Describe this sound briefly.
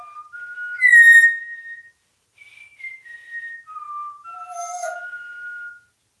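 African grey parrot whistling: a string of short, clear whistles, some rising, some falling.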